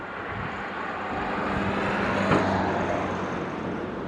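ATR 72-600 turboprop's two engines and propellers droning on final approach with a steady low hum, swelling as the aircraft passes close, loudest about two and a half seconds in, then fading. A short knock sounds at the loudest point.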